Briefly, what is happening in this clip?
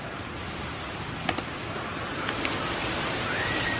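Eggs clicking lightly as they are taken from a wicker basket and set down on a rack of wooden sticks: a few sharp, separate clicks over a faint steady hiss.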